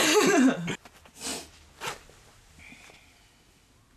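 A young woman laughing loudly for about a second, then two short soft sounds and quiet.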